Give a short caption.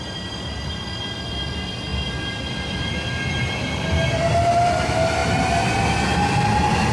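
JR Shikoku 7200 series electric train pulling out and accelerating.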